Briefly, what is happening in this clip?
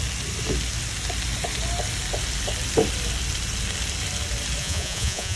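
Shrimp and chopped garlic frying in a pan with a steady high sizzle. A fork and spatula stirring them knock and scrape against the pan.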